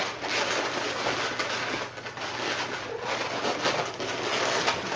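Latex modelling balloons rubbing against each other as they are twisted together, a continuous scratchy rustle, with a low steady hum underneath.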